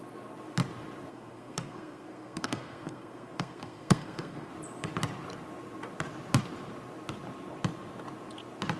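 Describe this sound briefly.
A basketball bouncing and being shot in an empty arena: irregular sharp thuds of the ball on the hardwood court and off the rim and backboard, echoing around the hall.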